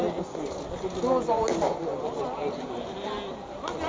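A single sharp pop of a pitched baseball smacking into the catcher's leather mitt, about two seconds in, over faint chatter from the stands. A lighter click follows near the end.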